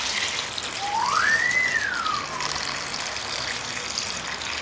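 Water poured in a steady trickling stream into a stainless steel bowl of herb leaves and water. About a second in, a single whistle-like tone rises and then falls.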